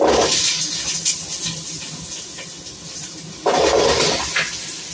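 Chunks of potato dropped into a pot of sautéed onions on the stove, in two handfuls: two short bursts of noise, the second about three and a half seconds after the first.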